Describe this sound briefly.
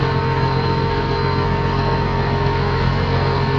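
Heavy diesel engine, such as a self-propelled modular transporter's power pack, running steadily as a constant hum; its note shifts to a different pitch a few times.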